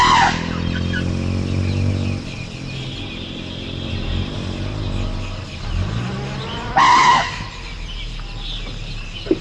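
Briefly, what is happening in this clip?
A vehicle engine running.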